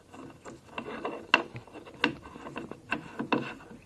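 A small clamp lever being threaded and turned onto the bolt of an indoor smart bike's handlebar height adjuster, in place of an Allen bolt: irregular small clicks and taps with rubbing between them.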